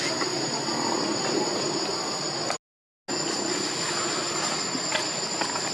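Steady high-pitched drone of insects in the forest, broken by a half-second gap of silence about two and a half seconds in.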